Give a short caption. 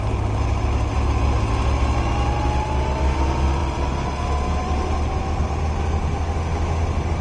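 Motorcycle engine running under way, with road and wind noise.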